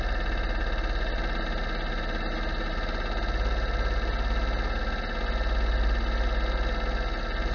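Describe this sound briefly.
Go-kart engine idling steadily while the kart stands still.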